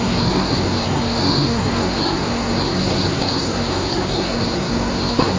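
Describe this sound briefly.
Insects chirping outdoors in a continuous pulsing trill over a steady background hiss, with a couple of faint clicks.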